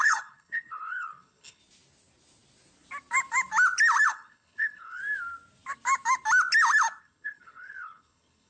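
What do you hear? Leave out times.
Black-naped oriole singing.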